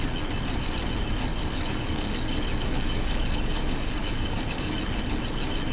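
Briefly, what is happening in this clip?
K'Nex model four-cylinder engine running.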